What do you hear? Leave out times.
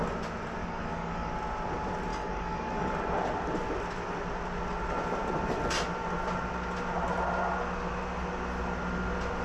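JR Kyushu 811 series electric train with outside-fan traction motors running, heard from inside the car. The motor whine climbs slowly in pitch as the train gathers speed, over a steady rumble of wheels on rail, with a few sharp clicks over rail joints.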